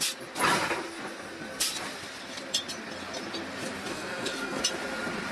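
Forging-shop noise: a steady machinery hum under scattered sharp metal clanks, the loudest about half a second in. A faint high whine joins about four seconds in.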